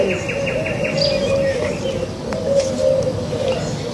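Songbirds calling in woodland. A rapid series of high ticking notes, about eight a second, stops a little over a second in. Under it runs a continuous lower string of short rising-and-falling notes, with a few brief high chirps.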